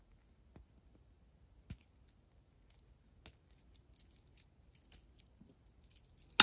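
Sparse small clicks and clinks of a rhinestone costume jewelry piece being handled and turned over, with one sharper click near the end.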